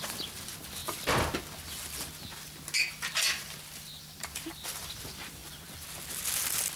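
Estate car's tailgate slammed shut: one loud bang about a second in. About two and a half seconds in, two lighter clicks follow.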